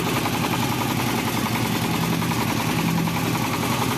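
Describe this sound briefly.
Công nông farm tractor-truck's single-cylinder diesel engine running steadily with a rapid, even chugging.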